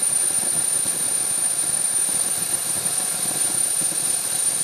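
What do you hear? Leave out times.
Small RC model jet turbine running.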